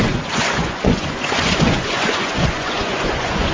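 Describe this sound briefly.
River water rushing and splashing against the bow of an inflatable kayak running a riffle, with wind buffeting the microphone.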